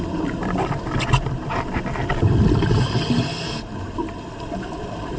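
Underwater breathing of a diver: a rush of exhaled bubbles for about a second and a half partway through, over a steady low rumble, with a few small clicks about a second in.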